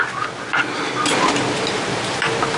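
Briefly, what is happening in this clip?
Handling noise from plastic parts.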